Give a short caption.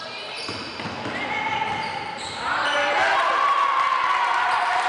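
A basketball game in an echoing sports hall: the ball bouncing on the court floor amid loud shouting voices that swell and fade through the play.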